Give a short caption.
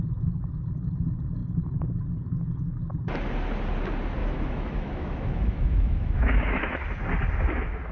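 Low, muffled rumble of pond water heard underwater through an action camera.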